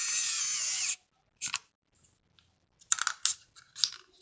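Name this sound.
electric screwdriver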